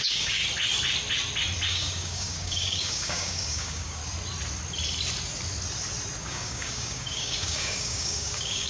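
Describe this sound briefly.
Outdoor forest ambience: a steady high insect drone.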